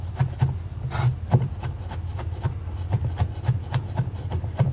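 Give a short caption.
Garlic being minced with a large kitchen knife on a bamboo cutting board.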